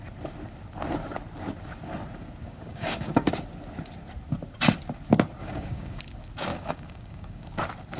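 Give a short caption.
A dog barking in short repeated barks.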